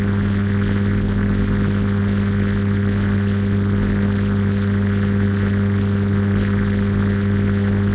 Electric Sci-Fi Generator
On-running-off sound of en electrical sphere or generator.
There is no limit to imagination!
electric, fi, field, generator, humm, magic, off, sci, science-fiction, sci-fi, scifi, sphere